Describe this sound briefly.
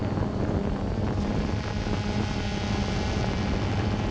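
Multirotor drone's motors and propellers buzzing steadily, heard from the camera on board, with wind noise on the microphone.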